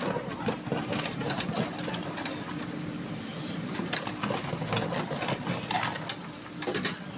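JCB 3DX backhoe loader's diesel engine running steadily while the backhoe digs in mud, with frequent short clanks and knocks from the bucket and arm linkage.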